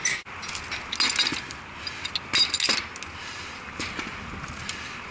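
Metal clinking and knocking as a removed brass ball valve and its pipe fittings are handled: a few sharp clinks in two clusters, about a second in and near the middle, then lighter ticks.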